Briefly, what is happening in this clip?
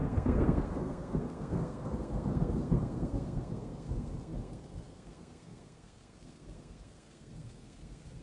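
Rain falling steadily through a thunderstorm, with two peals of thunder.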